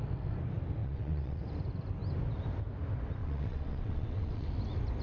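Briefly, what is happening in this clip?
Boeing 737-800's CFM56 jet engines at takeoff power, a deep steady roar as the airliner climbs away.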